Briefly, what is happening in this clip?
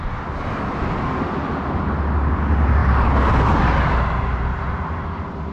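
A car driving past on the highway.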